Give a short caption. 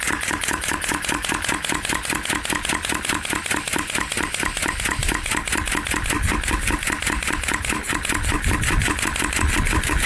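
Small 3D-printed V-twin compressed-air engine running, each quick exhaust valve releasing air with a sharp crack in a rapid, even popping rhythm.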